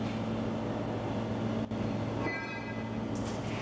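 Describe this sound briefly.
JYT 550 butyl tape extruding machine running: a steady machine hum with a low drone and several held tones, with a few scattered clicks and knocks.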